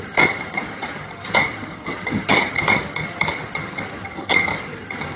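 Metal cookware clattering: a pan and metal utensils knocked and set down, giving a string of sharp, irregular clinks with a short ring. The pan is being cleaned out for reuse.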